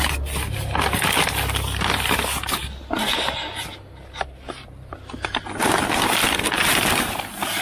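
Paper grocery bags rustling and crinkling as they are lifted out of a car and set into a folding wagon, in two bouts of handling with a low rumble under the first. A single sharp knock near the end.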